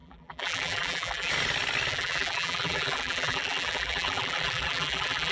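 Corded electric drill starting up about half a second in and running steadily, with an Allen key spinning in its chuck to chew rotten wood out of a bolt hole in a teak deck.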